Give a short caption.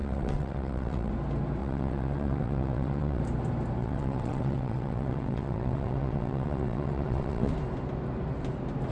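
Scania OmniDekka double-decker bus under way, heard from inside on the upper deck: its diesel engine and ZF automatic gearbox run hard, with a low engine note that shifts a few times. Occasional brief clicks and rattles come from the bodywork.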